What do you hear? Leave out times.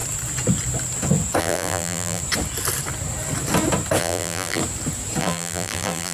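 Steady high-pitched insect drone over a low hum.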